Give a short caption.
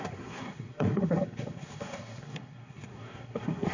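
Irregular knocks, clicks and short scrapes of things being handled and set down on a workbench, including a glass jar alcohol lamp, over a steady low hum.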